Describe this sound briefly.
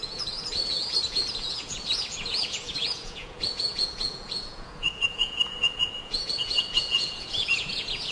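Songbirds singing: repeated trills and clear held whistled notes.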